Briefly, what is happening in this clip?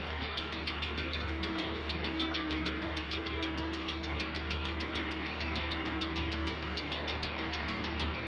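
New Holland 55-56 tractor's diesel engine running steadily, heard from inside the cab.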